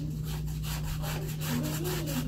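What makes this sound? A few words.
popsicle stick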